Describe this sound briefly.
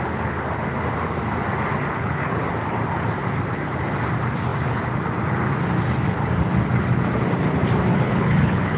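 Steady traffic noise.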